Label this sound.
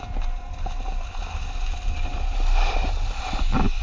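snow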